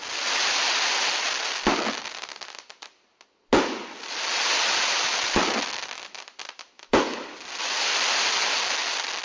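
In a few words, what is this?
firework cake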